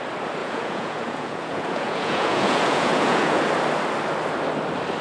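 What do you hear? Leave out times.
Ocean surf washing up a sandy beach.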